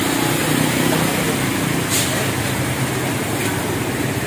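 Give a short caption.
Motorbike engines running as motorbikes and a motorised cart ride past through shallow floodwater.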